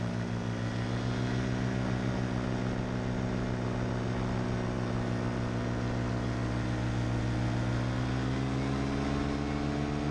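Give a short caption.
Paramotor engine and propeller running continuously in flight.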